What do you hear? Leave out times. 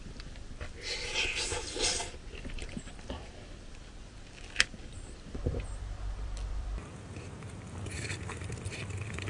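A person biting and chewing crusty baguette, crunching in short spells.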